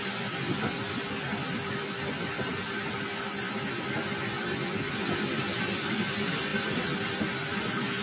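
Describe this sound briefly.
Metal lathe running steadily with a cutting tool taking a cut across a spinning metal disc: an even machine hum with a faint steady tone under a hiss.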